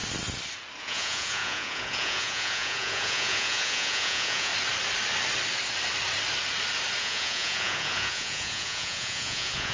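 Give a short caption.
Angle grinder with a sanding disc on a backing pad grinding rust off the steel jaw of a bench vise: a steady, high hiss of abrasive on metal over the running motor. A few brief dips in loudness as the disc eases off the metal.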